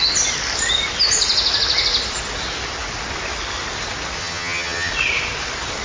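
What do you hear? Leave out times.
Steady splashing of a small waterfall trickling over rocks, with a songbird singing three spells of high, rapid trilled phrases.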